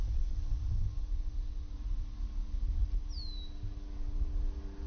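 Insects trilling steadily in a high, pulsing tone over a heavy low rumble on the microphone. A single short whistled bird note slides downward about three seconds in.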